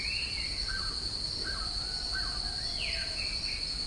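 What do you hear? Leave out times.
Steady high-pitched insect drone with small birds chirping in short falling notes throughout.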